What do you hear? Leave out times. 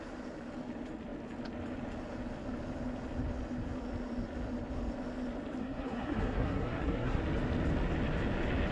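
Steady riding noise from a mountain bike on a trail: wind buffeting the microphone in a fluctuating low rumble.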